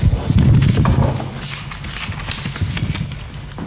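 A few soft, low knocks and thumps in the first second or so, then faint scattered clicks.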